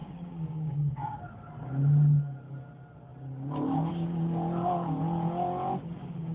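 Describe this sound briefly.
Alfa Romeo Giulia Super's freshly rebuilt racing twin-cam four-cylinder engine, heard from inside the cabin, revving up and dropping back again and again, with short dips in level where the throttle is lifted or a gear is changed.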